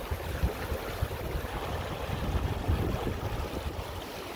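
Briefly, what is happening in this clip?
Water rushing and splashing along the hull of a Snipe sailing dinghy under sail, with wind gusting on the microphone.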